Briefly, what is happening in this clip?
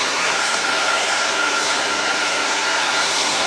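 Boeing 737-800's CFM56 jet engines running during pushback. A loud, steady rush carries a thin high whine.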